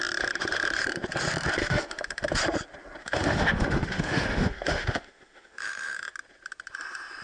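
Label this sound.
camera handling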